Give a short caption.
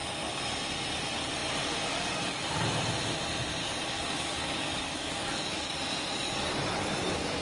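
CNC profile machining center with a BT40 spindle machining an aluminium profile under coolant spray: a steady, even hissing machine noise.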